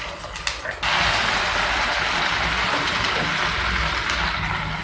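Budha chakuli batter pancake being flipped with a spatula in a pan of hot oil. A few light spatula clicks come first, then about a second in a sudden steady sizzle starts as the uncooked side meets the oil, slowly dying down.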